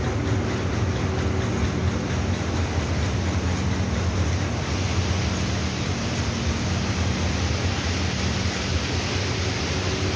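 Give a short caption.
Raisin processing machinery running: conveyors, a grading machine and an optical colour sorter give a steady, loud mechanical hum with a low drone under a hiss.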